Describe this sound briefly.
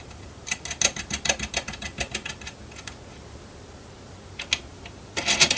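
Rapid small metallic clicking and rattling as a nut and an aluminium timing pulley are spun by hand down a threaded bolt.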